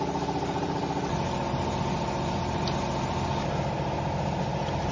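Hydraulic baler's electric motor and pump running steadily with a buzzing hum, its tone shifting about a second in. It cuts off abruptly near the end.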